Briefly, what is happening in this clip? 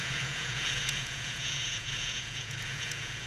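Sport motorcycle engine running at a steady cruise, with wind and road noise from riding on a wet road.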